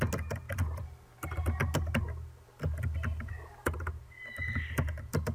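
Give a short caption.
Computer keyboard typing.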